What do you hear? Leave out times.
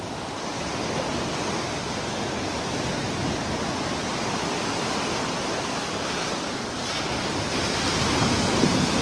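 Small Atlantic waves breaking and washing up the sand in a steady surf, with ocean breeze buffeting the microphone.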